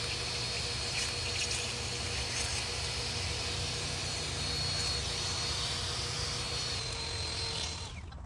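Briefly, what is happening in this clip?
Vacuum cleaner running steadily with a thin high whine, sucking wasps off their nest through a plastic tube into a clear canister.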